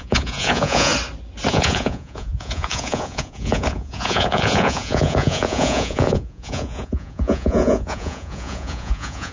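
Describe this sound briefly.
Pen writing on paper in a workbook: quick scratchy strokes in irregular runs, broken by short pauses.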